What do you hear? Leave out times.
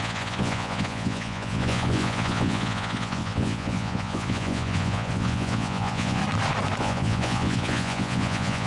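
Blank small-arms and machine-gun fire: rapid bursts and scattered shots all through. Underneath, a vehicle engine runs steadily close by.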